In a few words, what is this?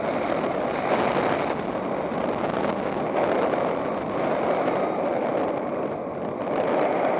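wind noise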